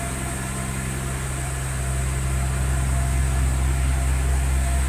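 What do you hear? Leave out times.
Bunker vessel's marine diesel engine running steadily under way, a deep hum with the rush of its propeller wash churning the water.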